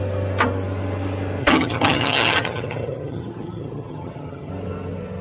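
Bobcat T190 compact track loader's diesel engine running steadily, with a sharp click about half a second in and a loud metallic clatter lasting about a second, starting about one and a half seconds in.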